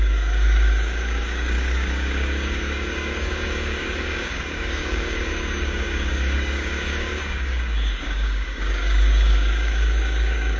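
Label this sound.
go-kart engine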